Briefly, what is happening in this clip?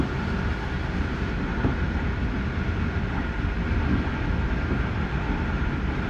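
Electric passenger train running at speed on jointed track, heard from inside.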